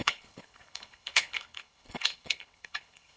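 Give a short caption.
Quick clicks and light rattles of plastic and metal being handled: a refrigerator water inlet valve assembly and its sheet-metal bracket turned over and worked by hand.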